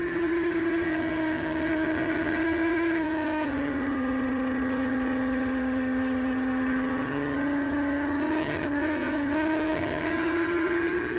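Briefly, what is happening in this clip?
Race-prepped sport motorcycle's engine at high revs on track, heard from on board. The pitch rises and falls as the rider accelerates and brakes through the corners.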